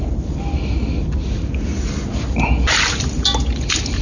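Water poured from a bucket splashes briefly onto a concrete floor about three seconds in, rinsing a gutted spoon worm held in the hand, over a low steady background hum. A sharp click follows near the end.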